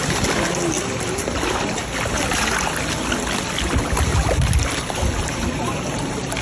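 Pool water sloshing and splashing as a dolphin swims at the surface and noses a floating ball, with a few low thuds about four and a half seconds in.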